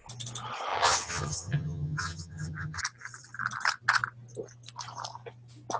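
Irregular small clicks and crunchy crackles over a steady low hum, heard through a video-call connection.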